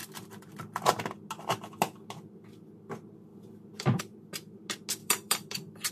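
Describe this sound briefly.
A metal utensil mixing seasoned flour on a ceramic plate: irregular sharp clicks and scrapes against the plate.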